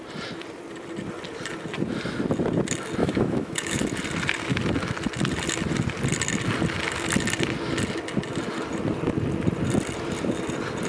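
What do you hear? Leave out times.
Bicycle riding along a tarmac road: tyre noise with continual rattling and clicking from the bike, and a steady hum underneath.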